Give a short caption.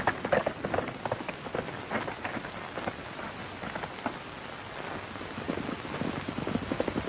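Horses galloping, a dense patter of hoofbeats.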